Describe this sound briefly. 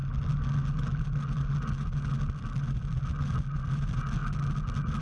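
Aircraft tow tug's engine running steadily while towing, a low engine drone with a steady higher whine above it.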